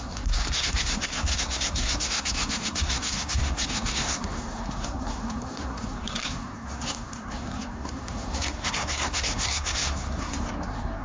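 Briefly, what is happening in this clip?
Metal watch bracelet being sanded by hand on sandpaper.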